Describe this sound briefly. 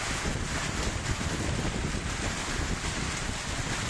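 Hail and rain falling steadily on the ground in a storm, an even hiss of pattering, with gusty wind buffeting the microphone that comes and goes.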